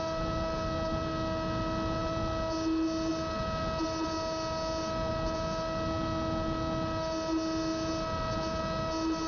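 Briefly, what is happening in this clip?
Electric FPV wing's motor and propeller whining at a steady, unchanging pitch, with wind rushing over the onboard microphone; the whine swells briefly now and then.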